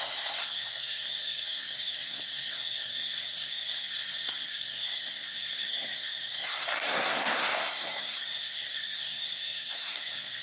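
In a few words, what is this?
insects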